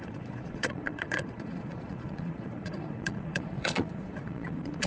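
Scattered light clicks and taps of a screwdriver and small parts being handled against a miter saw's housing, the sharpest about four seconds in and another near the end.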